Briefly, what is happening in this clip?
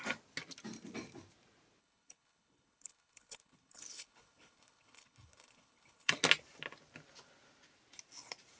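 Paper and card being handled on a craft cutting mat: scattered short rustles, scrapes and taps, about half a dozen spread across the stretch, with quiet between them.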